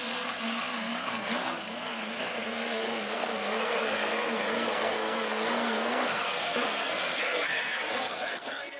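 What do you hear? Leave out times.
Modified GMC Sierra HD diesel pickup at full throttle, pulling a weight-transfer sled.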